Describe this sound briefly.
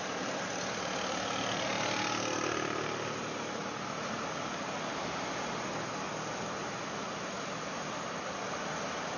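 Scania P380 truck's diesel engine labouring slowly up a long climb under a heavy low-loader load, a steady drone mixed with passing motorcycles and cars.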